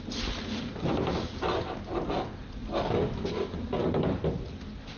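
Workshop handling noises: a few irregular soft knocks and rubs as hands work trim and tape along the car's fiberglass front fender.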